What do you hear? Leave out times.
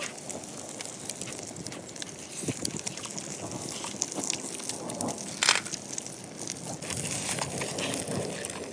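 A person eating: chewing and lip-smacking, with scattered small clicks and a few short mouth sounds over faint steady background noise.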